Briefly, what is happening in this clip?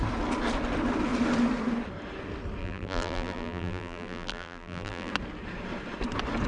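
Mountain bike riding down a dirt singletrack: tyres on dirt and rock, chain and frame rattle, and wind on the helmet camera.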